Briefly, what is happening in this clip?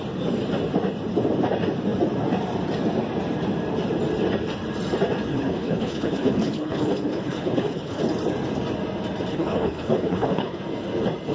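Indian Railways passenger coaches rolling past close by: a steady rumble of the moving train with continual clickety-clack of the wheels over the rail joints.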